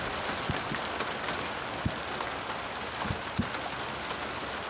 Berlin Bürknerstr., backyard window - ice rain
sudden ice rain, and it suddenly stops
(Sony PCM D50)
Berlin, Germany